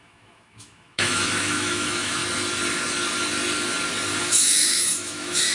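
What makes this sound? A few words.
belt grinder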